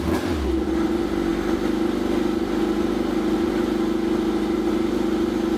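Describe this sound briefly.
2006 Yamaha Apex GT snowmobile's four-stroke four-cylinder engine starting: it catches at once and settles into a steady idle.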